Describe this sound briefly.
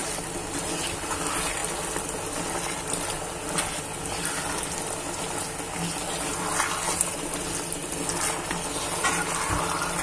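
Wooden spoon stirring rice, sausage and peppers through a pot of jambalaya: faint, irregular scraping and rustling over a gentle sizzle from the pot.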